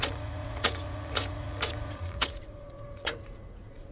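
Small metal parts clinking, about six light clicks spaced roughly half a second apart, as the nuts and washers come off the cylinder head studs and the aluminium head is handled for lifting off the KX250 engine.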